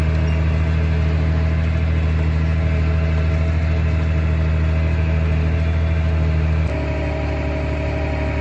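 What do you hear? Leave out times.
Heavy diesel farm machinery running steadily, heard from inside the cabs: a John Deere S660 combine harvester and the tractor pulling the grain cart, while corn is augered out.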